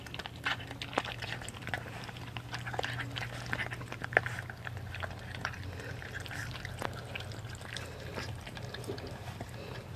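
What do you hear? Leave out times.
Puppies crunching dry kibble from a bowl, with quiet, irregular crunches and clicks. A steady low hum runs underneath.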